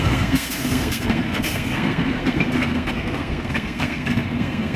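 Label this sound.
passenger train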